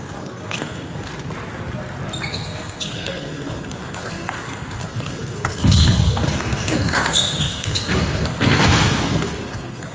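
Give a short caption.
Table tennis ball clicking sharply off rackets and table in rallies, with reverberation from a large sports hall.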